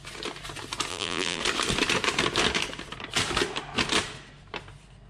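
Paper instruction leaflet being handled and leafed through: a quick run of crackling rustles and sharp clicks lasting about four seconds.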